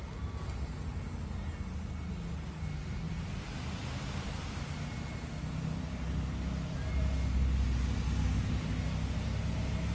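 Diesel engine of a crawler crane on a work barge running steadily with a low rumble, growing louder about two-thirds of the way in.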